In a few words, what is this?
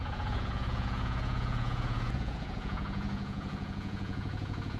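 truck engine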